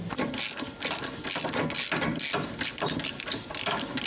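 Hand ratchet clicking in quick, irregular strokes as it turns out a rear brake caliper bracket bolt on a 2008 VW Passat.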